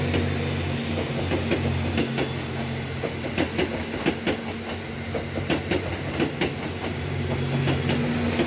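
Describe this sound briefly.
Diesel train running past, its wheels clicking over the rail joints over a steady low engine drone that swells and eases as the cars go by.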